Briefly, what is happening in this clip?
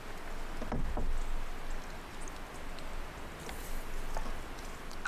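Canoe being paddled on calm water: water trickles and drips from the paddle strokes. Four knocks of the paddle against the canoe come through.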